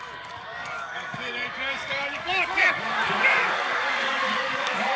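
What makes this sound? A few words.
crowd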